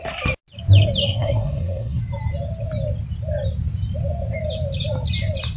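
Birds chirping faintly, with a run of short, repeated low calls and scattered higher chirps. About a second in there is a single knock, followed by a low steady rumble underneath.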